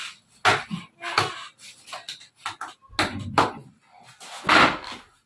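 Slippers smacking a seated person, several single sharp slaps about a second apart, the loudest about four seconds in.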